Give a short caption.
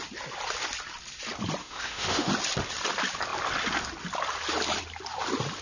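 Feet and hands working through wet mangrove mud and shallow water while searching for clams: irregular squelching, sloshing and splashing.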